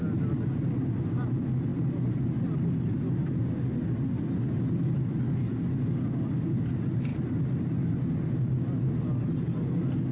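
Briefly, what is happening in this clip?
Steady cabin noise of a Boeing 767-300 airliner in flight: the low, even rumble of its engines and airflow heard inside the passenger cabin while descending.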